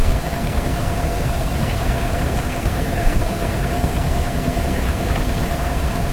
neoscenes: changing the course of nature